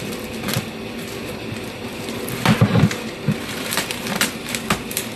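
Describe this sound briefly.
Hands handling plastic bubble wrap and a roll of tape while taping the wrap down: scattered light clicks and crinkles at an uneven pace.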